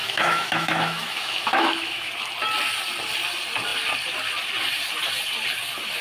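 Potatoes, tomato and fresh ginger, cumin and green-chilli paste sizzling in hot oil in a metal kadai while being stirred with a wooden spatula, the spice paste being sautéed. A few sharp metallic knocks and clinks sound in the first two seconds, then a steady sizzle.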